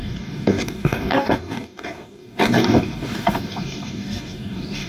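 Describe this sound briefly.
Scratching, rubbing and clicking as the inverter's cables and wiring are pushed aside by hand.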